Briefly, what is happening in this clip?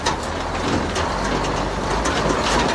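Shallow river water running over stones, a steady rushing with small trickling clicks, under a low gusting rumble of wind on the microphone.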